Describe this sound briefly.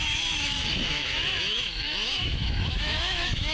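Radio-controlled off-road cars running on a dirt track, their motors whining and buzzing in pitches that rise and fall again and again as they speed up and slow down.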